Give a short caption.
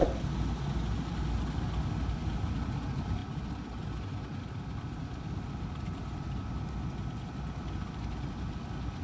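Heavy construction machinery's diesel engine running steadily with a low rumble.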